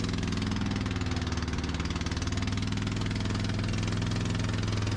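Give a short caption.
Motorised outrigger boat (bangka) engine running steadily, a loud, even drone with no change in speed.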